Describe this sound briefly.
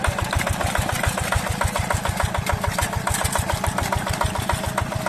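Yanmar TF65 single-cylinder diesel engine of a hand tractor running steadily under load in a flooded paddy.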